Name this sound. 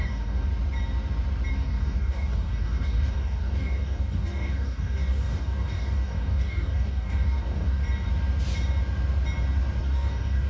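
train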